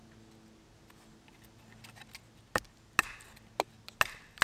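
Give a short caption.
Wooden baton striking the spine of a small Neanderthart Lusievo neck knife, driving it down through a short log section to split kindling.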